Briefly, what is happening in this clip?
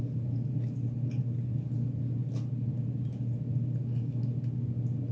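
A steady low hum with faint, scattered small clicks and smacks from someone biting and chewing a soft-bun fish sandwich.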